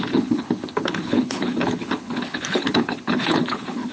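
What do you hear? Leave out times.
Toy front-loading washing machine (Theo Klein Miele Softtronic) running a wash: its small motor hums steadily as the drum turns, with water sloshing and irregular plastic clicks and rattles.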